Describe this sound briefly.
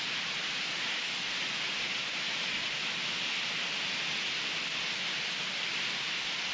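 Loud, steady hiss of an old audio recording: an even noise with no voice or other sound in it.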